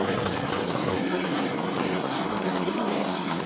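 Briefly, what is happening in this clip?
Single-engine propeller airplane's piston engine and propeller running steadily, heard from inside the cockpit: a constant drone whose pitch shifts slightly a few times.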